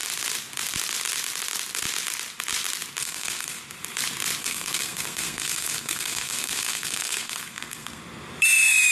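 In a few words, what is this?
firework fountain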